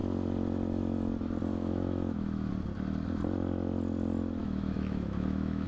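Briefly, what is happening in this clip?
Yamaha Warrior 350 quad's single-cylinder four-stroke engine, with an aftermarket Rossier exhaust, running under load on the trail.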